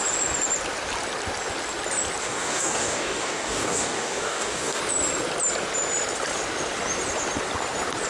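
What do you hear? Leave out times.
Steady rush of a river's current, with short high chirps scattered over it and a few small clicks.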